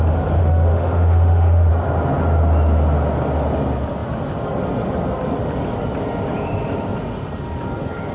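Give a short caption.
Diesel switching locomotive running with a steady low engine drone.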